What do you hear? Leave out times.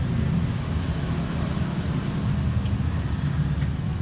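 A steady low engine rumble that holds level throughout, with a faint hiss above it.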